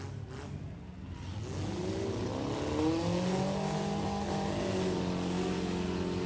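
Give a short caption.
Demolition derby cars, vans and trucks with their engines revving hard in repeated surges, pitch climbing and falling as they back up and charge.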